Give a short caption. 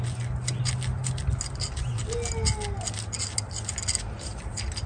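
Light metallic clicks and clinks of a wrench being worked on a bolt, coming irregularly.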